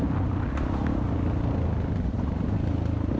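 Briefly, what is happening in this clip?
Dirt bike engine running under throttle along a trail.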